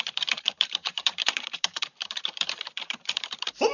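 Rapid typing on a computer keyboard: quick runs of keystrokes with a couple of brief pauses, stopping shortly before the end.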